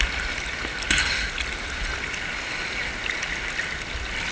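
Choppy sea water sloshing and splashing around a camera held at the surface by a swimmer, with a low rumble. There is a louder splash about a second in.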